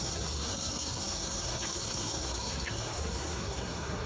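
Outdoor summer ambience: a steady high-pitched insect drone over a low rumble, with a couple of faint short chirps near the middle.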